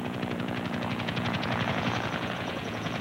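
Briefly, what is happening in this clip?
Military helicopter making a practice power-off landing (autorotation) onto a grass field. Its rotor blades give a rapid, steady chopping beat over a steady engine tone.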